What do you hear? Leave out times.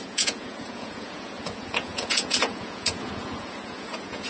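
Irregular light metallic clicks and taps of a hand tool working on the open rear differential's carrier and ring gear.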